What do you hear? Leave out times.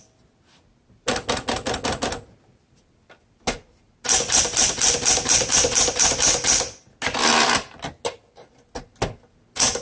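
A 1960 Smith Corona Sterling manual typewriter being typed on key by key.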